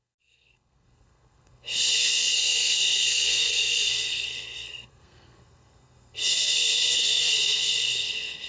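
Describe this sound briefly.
A woman's long 'shhhh' shushing.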